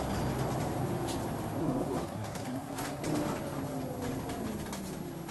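Wright Solar single-deck bus (Scania chassis) driving, heard from inside the passenger saloon: engine drone with the whine of its ZF automatic gearbox, its tones gliding slowly down in pitch, over light interior rattles and clicks.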